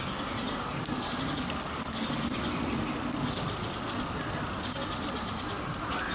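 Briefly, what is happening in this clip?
Garden ambience of insects chirping in a steady, high, pulsing trill, with a few sharp clicks of hand tools as the bonsai is wired and trimmed.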